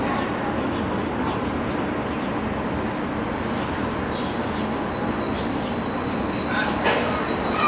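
Outdoor ambience: a steady low background noise with a fast, even, high-pitched pulsing throughout, and a few short chirps near the end.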